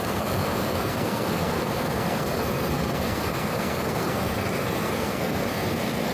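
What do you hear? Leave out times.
Small two-tiered waterfall in a rocky mountain stream: a steady, even rush of water pouring over the ledges.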